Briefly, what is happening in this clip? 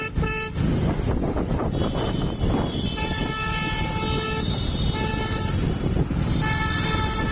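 Street traffic heard from a moving two-wheeler: a steady engine and road rumble, with vehicle horns honking.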